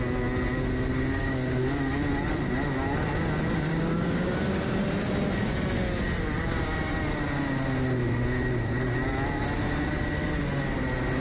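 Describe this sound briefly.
Go-kart engine heard from on board.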